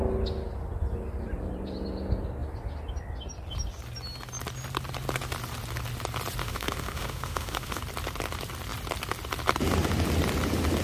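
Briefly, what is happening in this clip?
Steady rain patter with fine crackling drops.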